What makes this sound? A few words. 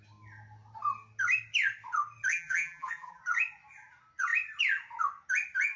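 straw-headed bulbul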